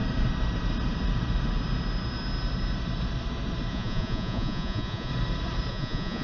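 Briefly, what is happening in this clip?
Bell 206B3 JetRanger in flight heard from inside the cabin: the Allison 250 turboshaft's steady whine sits over the deep thrum of the main rotor and a rush of wind.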